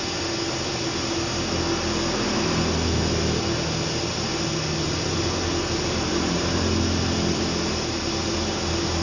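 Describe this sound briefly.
TIG welding arc from a Daesung MIG-120 SE inverter welder in lift-TIG mode at 100 amps, burning on 3 mm stainless steel plate under argon: a steady hiss over a constant low hum, without a break. The arc is running stable.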